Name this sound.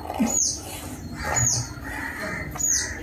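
bird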